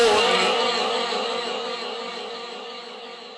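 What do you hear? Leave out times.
A male Quran reciter's last held, ornamented note dying away through the sound system's heavy echo.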